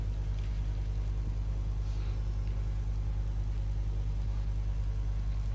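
A steady low hum with a thin, constant high whine above it.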